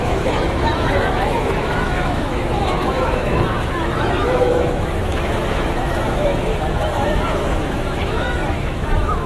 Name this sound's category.
Soundscapes > Urban